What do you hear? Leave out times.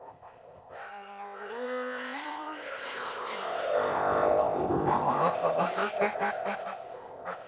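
The 35cc two-stroke gas engine of a 1/5-scale MCD XS5 Max RC car revving up and down as the car drives about, its pitch rising and falling.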